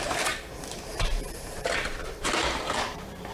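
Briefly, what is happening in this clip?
A cardboard trading-card box being opened and its foil-wrapped packs handled and set down: faint scattered rustles, crinkles and light taps.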